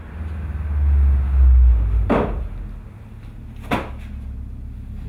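A low rumble, then two sharp knocks about a second and a half apart.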